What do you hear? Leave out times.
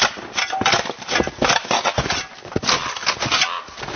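Shovel chopping and scooping into heavy snow.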